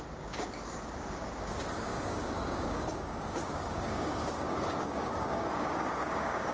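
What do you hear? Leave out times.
Network Rail's New Measurement Train, a yellow High Speed Train with Class 43 diesel power cars, running past close by.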